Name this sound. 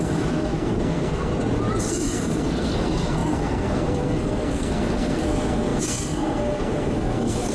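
train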